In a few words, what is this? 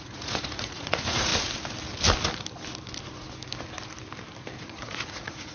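plastic bag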